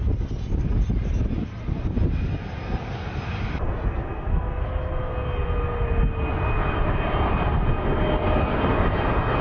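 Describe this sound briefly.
Twin-engine jet airliner, a Boeing 757, on low final approach.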